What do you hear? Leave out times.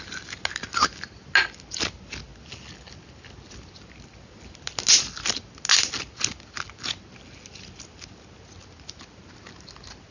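Plastic slime tubs being handled and opened.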